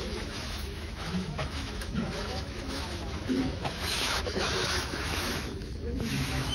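Steady low room hum with faint, indistinct voices and a few soft rustles, the clearest about halfway through.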